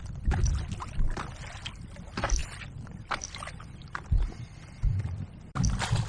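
Kayak coasting without paddle strokes into a choppy headwind: small waves slap the hull in irregular low knocks, with wind rumbling on the microphone. A louder, denser rush of water and wind starts near the end.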